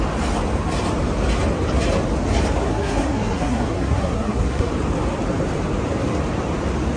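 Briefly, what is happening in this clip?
Steady rumbling and hissing background noise of an underground rail station.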